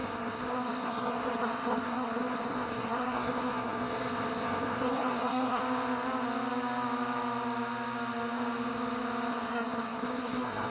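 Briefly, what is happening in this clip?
Small radio-controlled aircraft's electric motors and propellers heard from its onboard camera: a steady buzzing whine.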